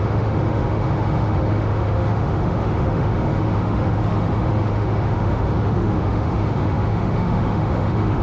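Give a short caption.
Aerolite 103 ultralight's two-stroke engine and propeller running steadily at cruise power in flight, a constant drone with no change in pitch.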